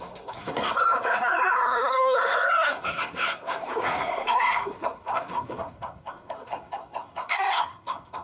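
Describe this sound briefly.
Chickens clucking and calling throughout.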